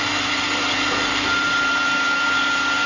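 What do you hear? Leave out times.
CNC cutting machine running: a loud, steady mechanical noise with a constant high-pitched whine.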